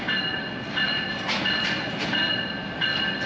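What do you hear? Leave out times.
Passenger train pulling through the station: wheels clicking over rail joints with a steady high metallic ringing, growing louder.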